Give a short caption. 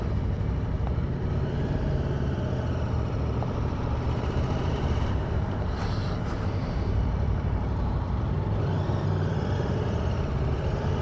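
Aprilia Tuono V4 1100's V4 engine running under way, heard from the bike.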